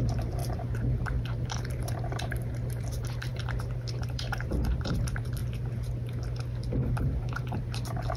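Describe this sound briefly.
A cat chewing wet food from a dish, close to the microphone: a quick run of soft chewing clicks with about four louder thumps spread through it, over a steady low hum.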